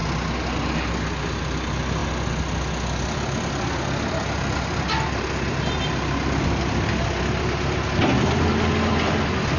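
Diesel engine of a wheeled front loader running steadily as it works debris with its bucket. It grows louder about eight seconds in, as the engine takes more load.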